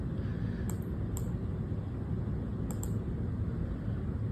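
Laptop clicks as listing photos are advanced: two single clicks, then two quick double clicks.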